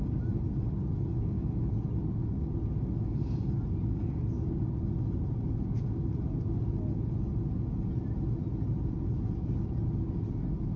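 Steady low rumble of an Airbus A330-223's engines and rushing airflow heard inside the passenger cabin, with a faint click about six seconds in.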